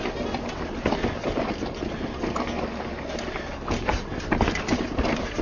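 Full-suspension mountain bike (Lapierre Zesty AM) clattering down a rocky trail: tyres hitting rock and the frame, chain and suspension rattling in quick, irregular knocks over rushing air noise, with one hard knock near the end.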